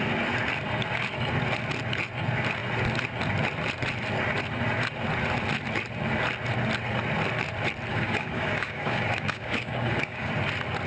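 Dishwasher wash cycle heard from inside the tub: water from the spray arms spattering against the walls and the camera housing, over a steady low hum from the wash pump. The tub is filling to a high water level now that a new washer has been fitted.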